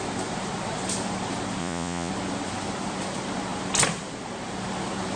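A stationary Hankyu 8300-series electric train waits at an underground platform: its on-board equipment and air conditioning make a steady hum. A sharp click comes about four seconds in, with a fainter one about a second in.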